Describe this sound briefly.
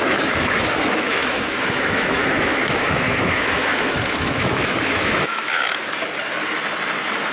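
Mountain bike rolling down a dirt singletrack: a steady noise of the knobby tyres on the dirt and the bike rattling, with a few sharp clicks and knocks over bumps.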